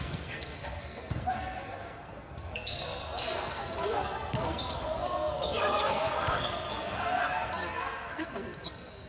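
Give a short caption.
Volleyball being bounced and hit in a large sports hall.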